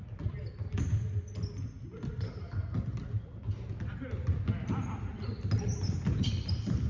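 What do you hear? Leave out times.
A basketball bouncing and being dribbled on a hardwood gym floor during play, with irregular thuds, amid players' voices in a large, echoing gym.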